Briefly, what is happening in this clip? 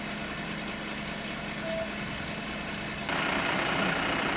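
Diesel engine of a parked fire engine idling with a steady low hum.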